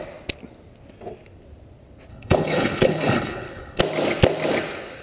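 Smith & Wesson 686 double-action revolver firing in quick pairs: two shots about halfway in, two more a second later, and a fifth right at the end, each followed by a short echo.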